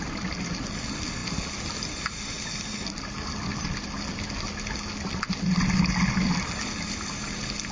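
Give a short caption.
Scuba breathing heard underwater.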